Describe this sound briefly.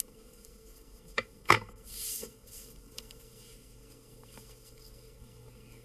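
Small clicks, taps and brief scrapes of hand tools and parts being handled on a workbench while a kit component is fitted.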